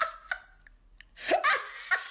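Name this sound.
laughter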